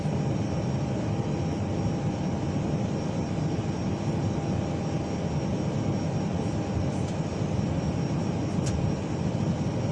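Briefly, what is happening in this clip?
Steady airliner cabin noise from inside an Airbus at the gate, its jet engines running at idle, with a faint constant whine over a deep rumble.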